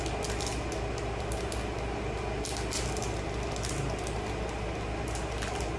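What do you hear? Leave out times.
A few light clicks and handling noises of small objects on a table, over a steady low hum.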